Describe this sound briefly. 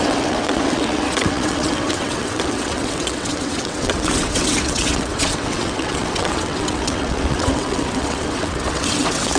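Electric bicycle rolling over wet paving slabs and tarmac: tyre and road noise under a steady low hum.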